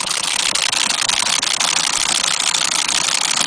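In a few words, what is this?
sewing machine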